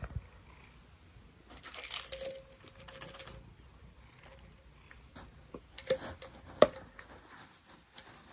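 Small glass jar with a metal screw lid rattling and clinking briefly about one and a half seconds in, with a faint ring, then two sharp taps a few seconds later.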